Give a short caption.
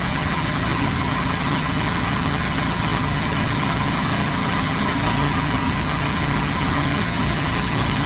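Wheel Horse riding mower's engine running steadily at close range while it heats a muffler-mounted homemade fogger.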